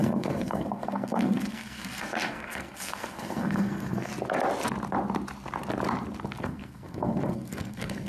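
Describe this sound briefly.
Hands squeezing and crushing soaked soap pieces in foamy water, giving an irregular string of short wet squishing sounds and soft knocks.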